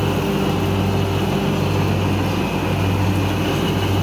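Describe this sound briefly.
Gravely mower's engine running steadily while chopping leaves.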